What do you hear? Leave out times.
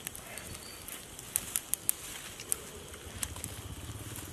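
Campfire of burning wood crackling, with sharp irregular pops and snaps over a faint hiss.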